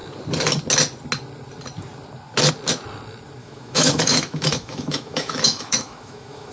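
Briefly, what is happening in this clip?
Makeup brushes and cosmetic items handled on a table: irregular light clicks and taps.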